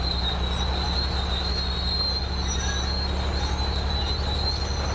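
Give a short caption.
Large crawler bulldozer working: its diesel engine runs steadily under load, and its steel tracks give a continuous high metallic squeal.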